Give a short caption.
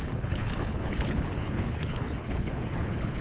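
Wind rushing over the microphone as a mountain bike rolls fast down a dirt and gravel trail, with the steady rumble and small rattles of the tyres and bike over the bumps.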